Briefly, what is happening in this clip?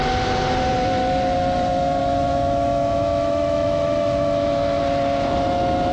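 The brushless motors and propellers of a Roma F4 LR FPV quadcopter whining at a steady cruise: several close pitches hold nearly level, drifting slightly up and down, over a hiss of wind and prop wash.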